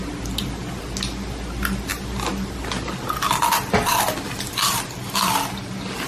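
A person biting and chewing a crunchy snack close to the microphone: a run of short, sharp crunches, denser and louder in the second half.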